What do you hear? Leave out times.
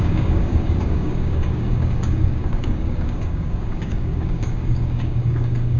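Laundry-room washers and dryers running.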